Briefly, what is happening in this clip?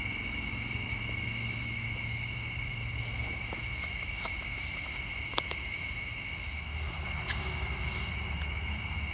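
A steady chorus of crickets and other night insects, several continuous trilling tones at different pitches.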